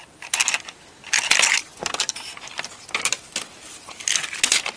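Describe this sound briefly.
Keys of an IBM PC Convertible 5140 keyboard with ALPS brown tactile switches being typed in fast runs of clicky keystrokes.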